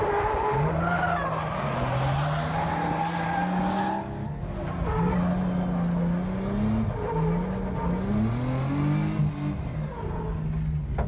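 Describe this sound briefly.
Drift car's engine heard from inside the cabin on a drift run, revving up and dropping back again and again as the throttle is worked, with the tyres skidding on the pavement.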